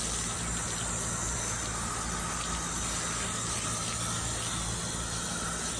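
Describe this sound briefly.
Water spraying steadily from a garden hose spray nozzle onto a soapy dog's coat and splashing onto the wet concrete, over a low steady hum.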